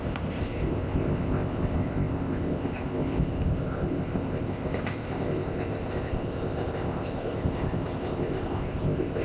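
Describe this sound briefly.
R32 subway train running at speed, with a steady rumble and clatter of wheels on the rails.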